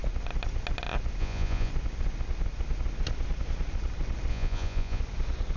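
Low, steady rumble of handling noise on a handheld camera's microphone as the camera is swept about, with a few light clicks and a short hiss about a second in.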